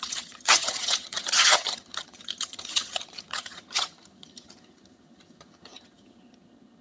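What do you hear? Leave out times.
Foil Pokémon trading-card booster pack crinkling and tearing as it is opened.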